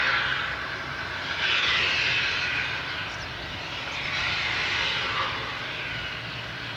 two workers power-washing and sanding a tv tower 300 meters away from the balcony. pressured hiss blows out around the district.
Poznan, Poland, 29 May 2014